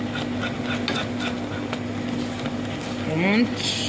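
Wire whisk stirring and scraping thick, boiling chocolate truffle cream around a non-stick pan, over a steady low hum, with a sharp click about a second in. A brief rising vocal sound comes near the end.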